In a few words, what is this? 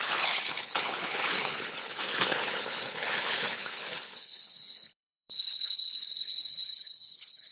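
leaf rustling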